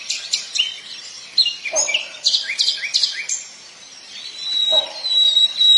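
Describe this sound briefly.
A chorus of birds: many small birds chirping and twittering continuously.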